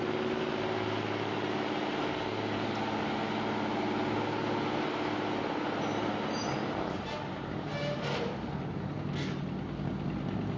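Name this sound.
fire truck engine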